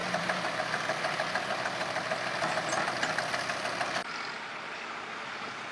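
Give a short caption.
Farm-stock pulling tractor engines working hard under load while dragging a weight-transfer sled.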